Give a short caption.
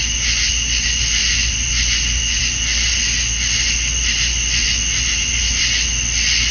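Night insect chorus: crickets trilling steadily at two pitches, over a low steady hum.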